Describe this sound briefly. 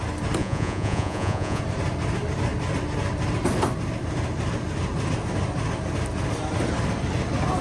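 Stator coil inserting machine running, a loud steady mechanical rumble and rattle as it pushes the wound copper coils into a fan stator core.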